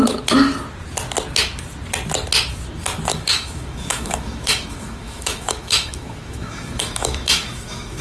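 A brief vocal sound, then a run of sharp, irregular clicks or taps, about two or three a second.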